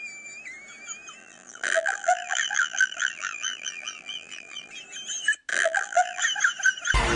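Laughter in quick, high, repeated pulses, breaking off for a moment and starting again, with faint whistly sounds before it. It ends in a short, loud burst of noise.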